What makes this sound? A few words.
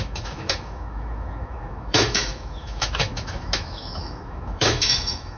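air rifle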